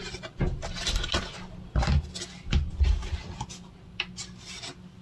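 Paper pattern sheets being handled: faint rustling and rubbing, with a few short light taps and clicks.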